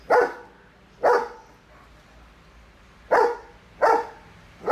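German Shepherd barking loudly: five short, sharp barks, two about a second apart, then a pause of about two seconds and three more in quick succession.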